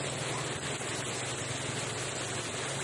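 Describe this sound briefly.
Heavy downpour: rain pelting the pavement and splashing into shallow floodwater in the street, a dense, steady hiss.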